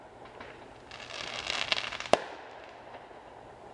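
Aerial fireworks going off: about a second of rapid crackling, then a single sharp bang a little past the middle, with a few faint pops around it.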